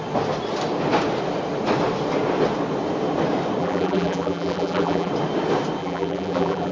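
Cabin noise of a JR Shikoku KiHa 185-series diesel railcar under way: a steady rumble with irregular clicks of the wheels passing over rail joints.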